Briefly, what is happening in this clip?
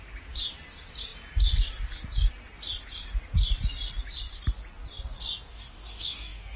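Small birds chirping and twittering faintly and steadily throughout, with scattered soft low thuds of handling on the microphone.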